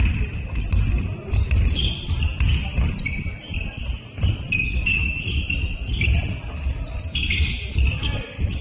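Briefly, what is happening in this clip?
Basketball bouncing on a hall floor in irregular thuds.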